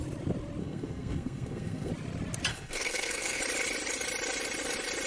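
A vehicle engine running with an uneven low rumble. About two and a half seconds in, the sound switches abruptly to a steady, higher-pitched machine whine over hiss.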